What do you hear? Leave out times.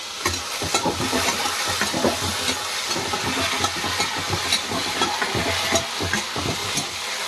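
Green peas frying in oil in a metal kadhai, sizzling steadily while a metal spatula stirs them, scraping and clicking against the pan irregularly.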